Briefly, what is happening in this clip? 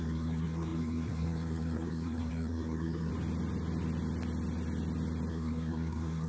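Light aircraft's piston engine and propeller droning steadily in flight.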